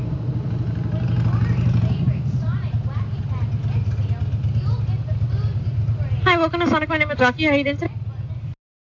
Sound effects > Human sounds and actions
SONIC DRIVE IN
sonic intercom welcome.
drivein, intercom